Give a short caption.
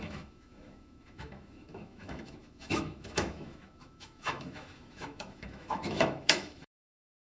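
Sections of a four-part aluminum kayak paddle being handled on a table: blades and shafts sliding and rubbing together, with scattered sharp clicks as the snap-buttons lock into place.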